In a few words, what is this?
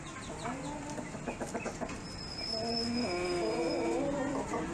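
chicken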